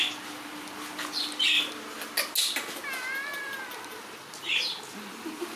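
Grey kitten meowing: one drawn-out meow just past the middle, with several short, high chirps before and after it. A sharp click comes just before the long meow.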